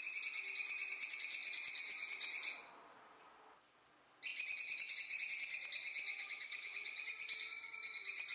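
Cucak cungkok (blue-winged leafbird) singing two long bursts of fast, harsh, rapidly repeated high notes, each lasting about three to four seconds, with a short pause between them.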